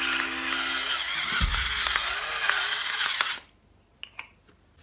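Electric pepper mill grinding black peppercorns: a steady whirring grind that cuts off suddenly about three and a half seconds in, followed by a couple of faint clicks.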